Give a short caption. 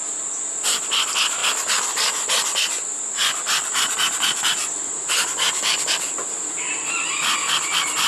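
Insects calling: a steady high-pitched drone.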